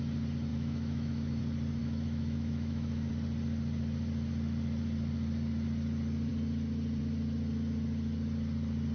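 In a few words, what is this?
truck engine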